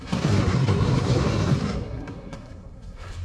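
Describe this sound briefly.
Heavy work noise echoing in a large steel hall.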